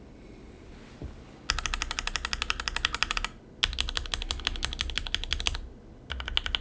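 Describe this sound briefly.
Zeal Tealios V2 linear mechanical keyboard switches being typed on fast, in about ten short bursts of clacking keystrokes with brief pauses between.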